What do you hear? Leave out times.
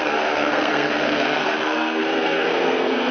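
Several speedway bikes racing, their 500 cc single-cylinder methanol-burning engines at high revs; the overlapping engine notes rise and fall in pitch as the bikes go through the bend and pull away down the straight.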